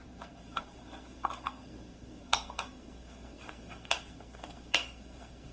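A handful of light, irregularly spaced clicks from a small screwdriver and screw being worked into a mounting hole of a 2.5-inch solid state drive's metal casing. The screw is not catching, which he takes for a possibly stripped thread in the drive's casing.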